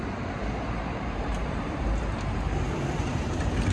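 Road traffic noise: a steady low rumble of passing vehicles that grows louder over the first couple of seconds.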